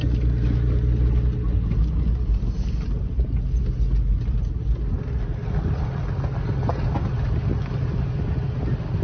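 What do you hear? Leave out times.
Off-road vehicle driving slowly on a desert dirt track: a steady engine and tyre rumble with wind noise.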